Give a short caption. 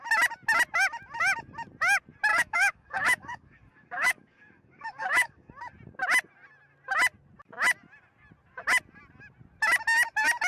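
A large flock of geese calling in flight, many high honks overlapping into a dense clamour.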